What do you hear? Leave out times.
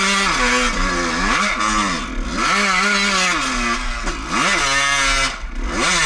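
Suzuki enduro motorcycle engine heard on board, revved up and down over and over as it climbs rough forest ground.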